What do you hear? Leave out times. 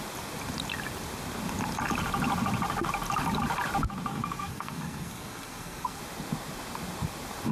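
Underwater ambience heard through the sealed body of a waterproof compact camera resting on a lake bed: a muffled low rumble and hiss with scattered sharp clicks and crackles.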